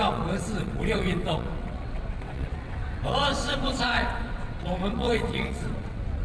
Ketagalan Boulevard, Taipei City - Protest
Creators of art and culture in Taiwan, Participation in protests, Sony PCM D50 + Soundman OKM II
Taipei City, Taiwan, 18 August 2013